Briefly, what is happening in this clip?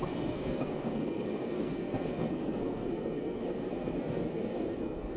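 Steam-hauled passenger coaches rolling past below at speed, a steady rail rumble.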